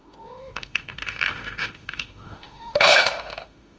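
Ice cubes rattling and clattering out of a plastic cup into a bowl of ice water, loudest in a sudden burst about three seconds in. A few short rising cries are heard in between.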